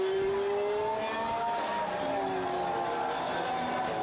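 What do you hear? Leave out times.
Several open-wheel racing cars passing at speed through the corners in front of the grandstand. Their engine notes overlap, rising and falling in pitch as each car goes by.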